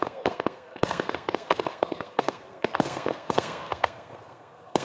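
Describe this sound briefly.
Daytime fireworks barrage: dense, rapid volleys of bangs from aerial shells bursting overhead.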